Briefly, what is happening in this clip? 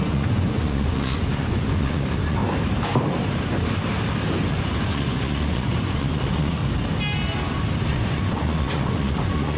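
Diesel coach bus driving off past close by, its engine running over a steady din of traffic.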